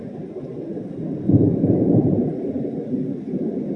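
Thunder rumbling: a deep rumble that swells sharply about a second in and rolls on.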